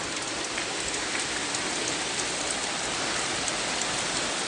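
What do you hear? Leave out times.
Heavy rain pouring down, really noisy: a steady hiss with scattered drop taps.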